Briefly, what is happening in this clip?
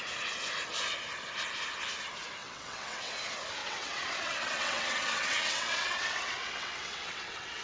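Radio-controlled model jet's turbine engine running in flight.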